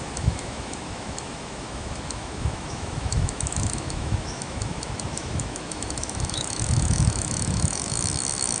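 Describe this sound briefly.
Fishing reel clicking in quick bursts of fine ticks as a hooked tench is played on a bent rod, with wind buffeting the microphone underneath.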